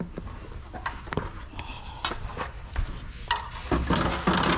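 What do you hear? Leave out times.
Clanks and knocks of a fibreglass step ladder with aluminium steps being handled and climbed.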